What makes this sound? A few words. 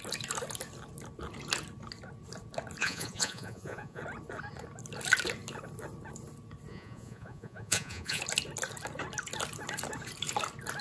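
guinea pig bath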